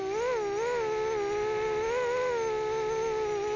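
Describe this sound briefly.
Rooster 230 FPV drone's electric motors and propellers whining, heard through its onboard camera. The pitch rises and falls with the throttle.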